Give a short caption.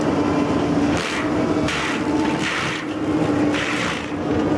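A machine runs with a steady hum while wood is crushed, with a string of sharp cracks and splintering.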